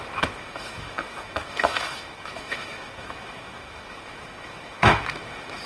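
Metal ring mechanism of a Filofax ring-binder planner snapping with one sharp, loud click about five seconds in, after a few light taps and rustles of the planner and paper inserts being handled.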